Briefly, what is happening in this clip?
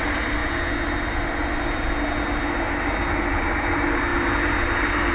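Airbus Beluga A300-600ST's twin General Electric CF6-80C2 turbofan engines running loudly and steadily: a dense jet rush with a constant low hum and a thin high whine.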